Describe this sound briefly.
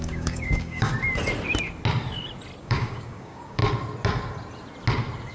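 A red rubber ball bouncing on concrete.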